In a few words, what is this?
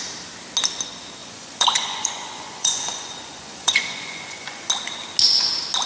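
water drip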